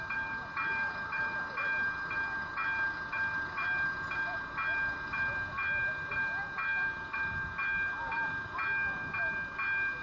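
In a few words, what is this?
crossing bell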